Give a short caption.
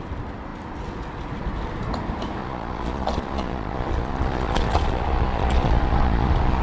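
Wind rushing over a chest-mounted GoPro's microphone and street traffic noise while riding a road bike.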